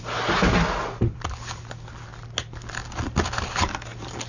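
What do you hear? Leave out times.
Wrapping and cardboard of a 2017 Topps Chrome Jumbo baseball card box crinkling and tearing as the box is opened and the packs inside are handled. An irregular run of crinkles, rips and small taps.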